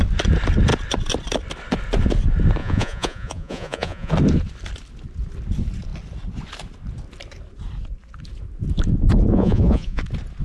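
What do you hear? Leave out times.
Wind buffeting the microphone.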